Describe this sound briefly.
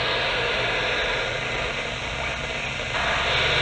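FM static hiss from a Wouxun KG-UV6D handheld radio's speaker.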